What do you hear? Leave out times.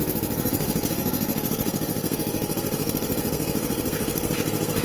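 FS Curtis VA 100 two-head, belt-driven piston air compressor with a 7.5 hp motor, running steadily under load as it pumps its tank up toward 8 bar.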